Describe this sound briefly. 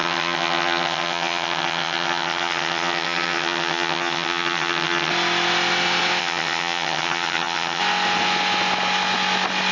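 Yamaha F130 four-stroke outboard idling.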